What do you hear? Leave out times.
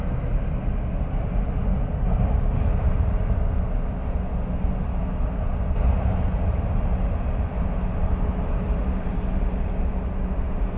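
Boeing 787-9 Dreamliner's jet engines running at takeoff power during the takeoff roll: a loud, steady, deep roar.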